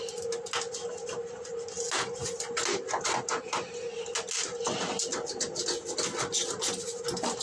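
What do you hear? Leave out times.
Irregular clicks, taps and scrapes as an LG 47LA620V's aged LED backlight strips, glued down firmly, are pried and peeled off the TV's metal back tray by hand. A faint steady hum runs underneath.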